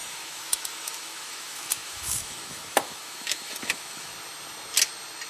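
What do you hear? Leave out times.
Irregular metallic clicks and clinks of a hand wrench working bolts on a snowmobile's suspension mounts, about a dozen short taps spread unevenly.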